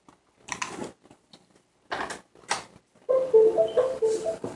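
Soft handling noises as cables are moved by hand: a few light clicks and rustles. In the second half comes a faint pitched hum whose notes shift a few times.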